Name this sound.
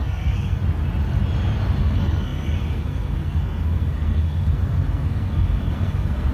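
rumble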